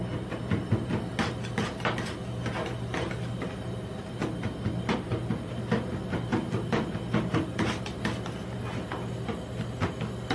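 Two metal spatulas chopping and scraping ice cream mixture on the steel plate of a rolled-ice-cream cold plate, in quick, irregular taps and clacks, over a steady low hum.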